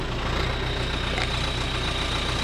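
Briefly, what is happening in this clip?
Heavy diesel engine idling steadily, with a thin, steady high whine above it.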